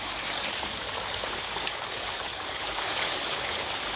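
A dense shoal of tilapia thrashing at the surface of a pond in a feeding frenzy: a continuous crackling patter of small splashes.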